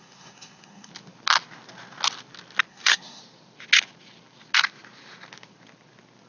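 Six short, sharp clicks at uneven intervals, about a second or less apart, over faint room hiss.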